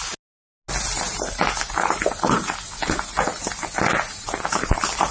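Plastic spatula clicking and scraping against a frying pan and a plate as ingredients are stirred and pushed in: a quick, irregular run of small knocks and scrapes. The sound drops out completely for about half a second near the start, then comes back with a brief hiss.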